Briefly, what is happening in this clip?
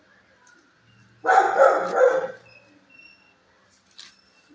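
Dogs in shelter kennels barking in repeated bouts of a few barks each, with short quiet gaps between bouts.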